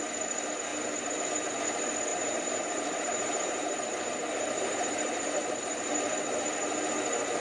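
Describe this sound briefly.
Metal lathe turning a cast aluminium part on a tailstock center.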